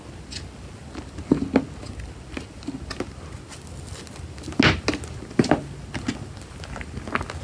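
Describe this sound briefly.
Thick fluffy slime being stirred, lifted and pressed with a plastic spatula and by hand in a plastic tub: scattered short sticky squelches and pops at irregular intervals.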